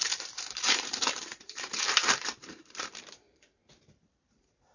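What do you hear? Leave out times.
A Topps Chrome trading-card pack's wrapper being torn open.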